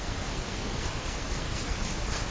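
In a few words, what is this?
drawing on fabric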